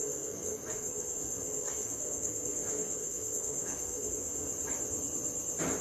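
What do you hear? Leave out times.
An insect trilling steadily at a high pitch in a fast, even pulse, over a steady low hum.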